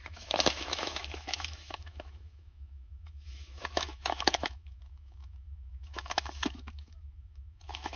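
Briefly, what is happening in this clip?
Clicks, knocks and scrapes of wood and metal as a manual coffee grinder with a wooden box and copper hopper is handled and its small drawer slid.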